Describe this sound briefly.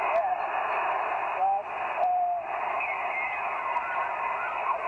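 Elecraft KX2 transceiver's speaker playing 20-metre single-sideband band audio: narrow, telephone-like hiss with distorted voices of distant stations as the receiver is tuned across the band.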